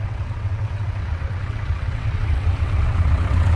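Vintage tractor engine running steadily as the tractor drives past at low speed. It grows louder from about halfway through as the tractor comes close.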